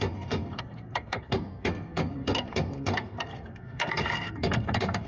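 Sharp metallic clicks and taps from hand tools on a truck's drum-brake parts, about three a second and unevenly spaced, with a short rattling scrape a little after four seconds in.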